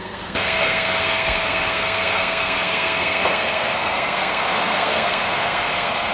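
A steady, loud hiss that switches on abruptly about half a second in.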